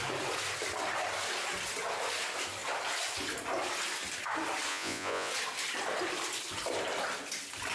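Wading footsteps through water on a flooded mine tunnel floor: a slosh and splash with each step, about one or two steps a second.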